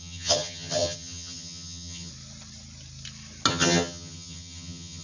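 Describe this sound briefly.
Spoon stirring and scraping through thick pumpkin halwa in an aluminium kadai as chopped nuts and raisins are mixed in: scattered scrapes and clinks against the pan.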